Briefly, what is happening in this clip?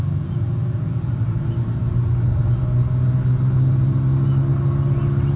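Low, steady rumble of a distant engine.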